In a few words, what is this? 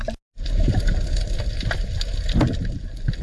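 underwater water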